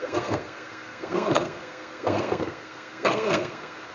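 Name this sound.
stepper motor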